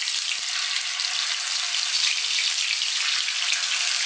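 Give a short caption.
Masala-coated seer fish (vanjaram) pieces sizzling in hot oil in a shallow frying pan.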